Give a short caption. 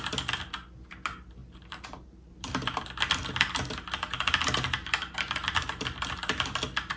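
Typing on a Keychron K2 mechanical keyboard with Gateron Brown tactile switches: a fast, continuous clatter of key presses, broken by a few short pauses.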